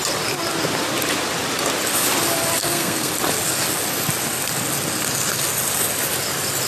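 Pork ears and intestines sizzling on a wire grill over charcoal, a steady hiss with a few sharp clicks through it.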